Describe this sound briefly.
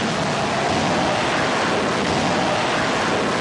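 Stunt rocket car's rocket motor firing at launch: a loud, steady rushing blast that starts abruptly just before and holds unbroken throughout.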